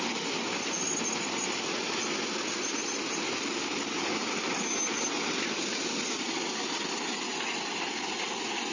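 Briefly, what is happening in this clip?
Sonalika tractor engine and the Panesar mini combine harvester it drives, running steadily at working speed while harvesting: a dense, even machine noise.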